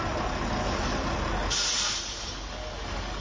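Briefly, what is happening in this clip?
Fire engine running at the scene of a building fire, a steady low rumble.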